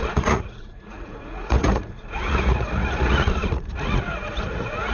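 Radio-controlled scale rock crawler driving over the course, heard from a camera mounted on the truck: its motor and gears whine, rising and falling with throttle, broken by sharp knocks as the chassis and tyres bump over obstacles about half a second in, near two seconds, and near the end.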